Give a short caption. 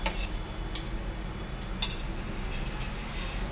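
Flat steel spatula tapping and scraping on a nonstick tawa while small rotis are flipped: a handful of sharp clinks.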